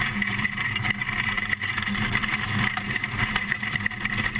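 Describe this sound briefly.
Engine of a winged dirt-track racing car running hard at racing speed, heard from onboard the car as a loud, steady drone.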